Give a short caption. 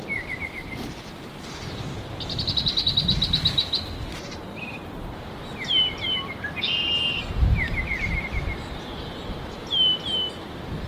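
Songbirds calling: repeated short, sharp chips and brief trills.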